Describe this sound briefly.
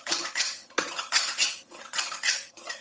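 Metal ice cream scoop scraping soft-frozen strawberry ice cream from the metal freezing bowl of an ice cream maker and clinking against a ceramic serving bowl.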